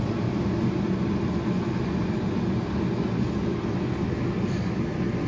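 A steady, even mechanical hum with a rushing noise above it, unchanging throughout.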